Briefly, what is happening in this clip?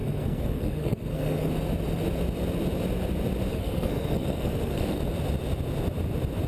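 A car being driven at speed: the engine runs under dense, steady wind and road noise.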